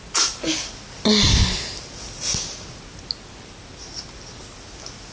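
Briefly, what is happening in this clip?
A few short, sudden sounds from the children close by.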